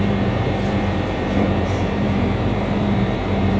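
Steady low hum with a faint hiss: refrigerated meat display cases running in a shop.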